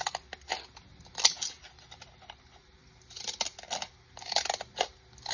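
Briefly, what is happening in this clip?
Small scissors snipping through a paper tag: a string of short, irregular snips as its edge is trimmed.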